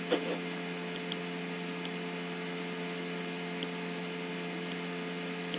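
Six faint, sharp computer-mouse clicks at irregular intervals, two close together a little after the first second, over a steady electrical hum.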